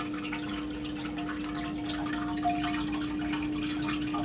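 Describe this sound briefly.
Underwater ambience: a dense crackle of clicks and bubbling over a steady low hum.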